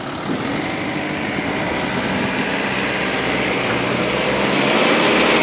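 Mahindra Bolero pickup's diesel engine revving under load while the stuck truck is hauled out of mud by a tow rope. The engine note rises about half a second in and then holds high, growing gradually louder.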